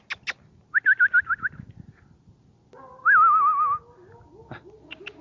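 A person making a quick series of tongue clicks, then a short trilled whistle and a louder warbling whistle that wavers downward in pitch, followed by a few fainter clicks.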